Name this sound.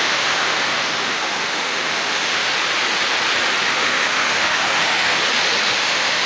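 waterfall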